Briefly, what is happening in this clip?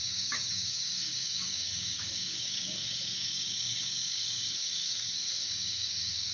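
Steady high-pitched chirring of insects, with a few faint clicks.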